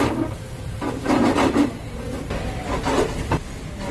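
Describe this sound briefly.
A spatula.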